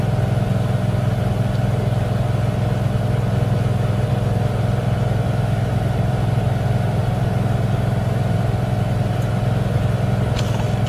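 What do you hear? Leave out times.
Heavy truck diesel engines labouring slowly up an icy grade, a low, even drone that holds the same pitch throughout.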